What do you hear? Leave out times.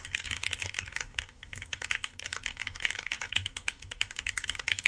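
Typing on a Finder Works Tengu gasket-mount mechanical keyboard with an aluminium plate, lubed Gateron Mink linear switches and DMK Vintage keycaps.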